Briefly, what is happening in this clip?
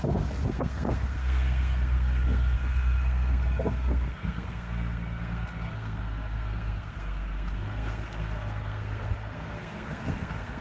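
A Caterpillar IT38G wheel loader's diesel engine running as the machine drives off across gravel.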